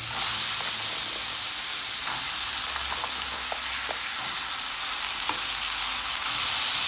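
Diced potatoes sizzling steadily in hot coconut oil in a nonstick kadai, just added to the tempering. A few light taps of a wooden spatula against the pan come through as they are stirred.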